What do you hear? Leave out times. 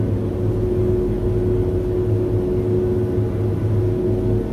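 Staten Island Ferry's engines running with a steady low drone and hum as the boat pulls into its slip.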